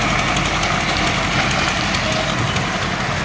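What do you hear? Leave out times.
Heavy Hino diesel trucks running on a rough gravel road, with a steady low engine sound.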